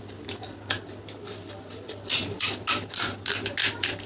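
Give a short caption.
Crisp pani puri shells crunching as they are bitten and chewed close to the microphone: scattered soft crackles and clicks.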